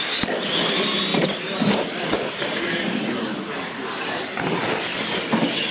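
Radio-controlled monster trucks racing on a concrete floor: a high motor and gear whine that climbs a little as they launch, over tyre noise, with several sharp knocks as the trucks land off ramps.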